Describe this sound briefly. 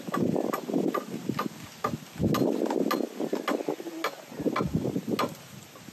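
Machete blade striking a wooden post.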